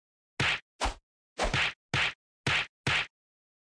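Seven short, sharp whacks in quick succession, about half a second apart, each cut off into dead silence as in a rapid edit of clips.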